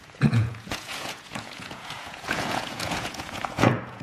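Plastic bubble mailer rustling and crinkling as it is handled, with a few knocks of heavy plastic-bagged silver bars against a wooden tabletop, the loudest about half a second in and near the end.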